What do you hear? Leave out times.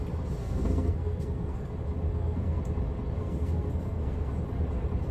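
Diesel engine of a MAN NL323F bus running with a steady low rumble and a faint steady whine, the sound of the bus driving along.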